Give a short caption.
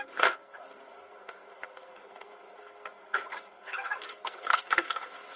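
Plastic bread bags and grocery packaging crinkling and rustling in the hands, with a few light knocks as items are set down.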